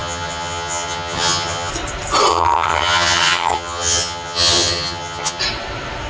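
A man's heavy breath out after a set of dumbbell curls, a noisy rush about a second long, starting a little under two and a half seconds in. A short click near the end.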